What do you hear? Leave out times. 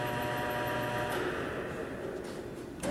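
P&H WP12 welding positioner's electric drive motors and gearing running under pendant control, a steady mechanical hum with several held tones.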